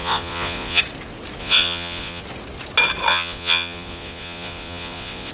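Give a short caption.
Metal knife and fork clinking against a plate while cutting into chicken in sauce: a string of short taps, a few ringing briefly, over a faint steady hiss.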